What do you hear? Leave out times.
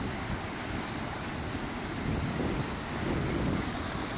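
Wind buffeting the microphone, with a gusty low rumble, over the steady rush of river water running over rocks and a weir.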